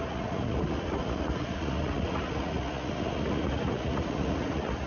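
Open-air safari tram running along the route, a steady low rumble of engine and wheels with a few faint clicks.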